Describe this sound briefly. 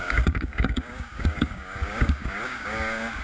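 A bike ridden fast over a rocky dirt trail: a constant jumble of knocks, jolts and rattles as it bounces over stones, under a steady rushing noise.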